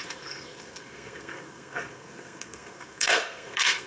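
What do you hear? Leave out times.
DeWalt staple gun firing staples through velvet upholstery fabric into a wooden headboard frame.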